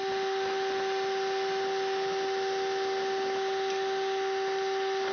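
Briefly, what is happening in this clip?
A steady, unchanging hum at one even pitch, with faint scattered rustles and a few light knocks beneath it.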